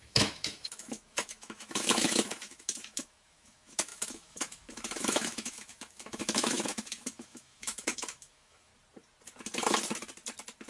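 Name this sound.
bathing bird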